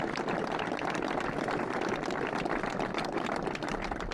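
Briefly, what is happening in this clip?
A crowd applauding with many hands clapping, voices and a few calls mixed in.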